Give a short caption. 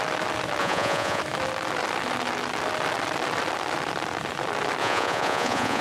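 Heavy rain falling on the open water of a pond, a steady, dense patter of drops.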